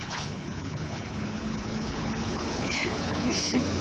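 A car's engine running hard with tyre noise as the car spins around on the street, growing louder toward the end.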